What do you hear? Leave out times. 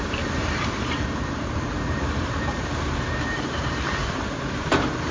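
Komatsu hydraulic excavator's diesel engine running steadily while its bucket tears into a demolished house, with scattered crashes and cracks of splintering wood and falling debris.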